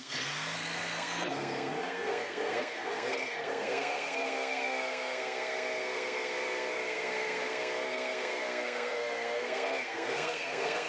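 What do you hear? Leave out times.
Custom 3D-printed 100cc two-stroke fuel-injected race engine catching on a first start and running.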